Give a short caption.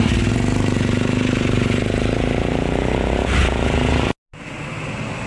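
Heavy truck engine running close by.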